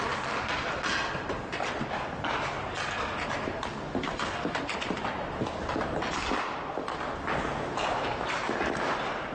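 Roller hockey play: irregular sharp clacks and thuds of sticks, puck and skates on the rink floor, over a steady background noise.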